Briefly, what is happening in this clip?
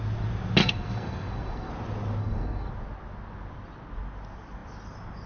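A new Yuasa motorcycle battery is slid out of its cardboard box and set down on a glass tabletop.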